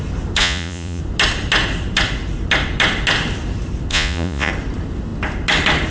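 Chalk writing on a blackboard: a string of irregular sharp taps and short scratches as the letters are stroked out.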